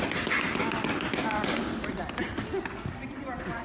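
Hands clapping close by: a quick, irregular run of sharp claps that stops about one and a half seconds in.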